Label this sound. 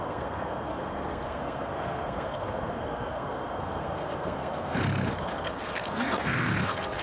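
pony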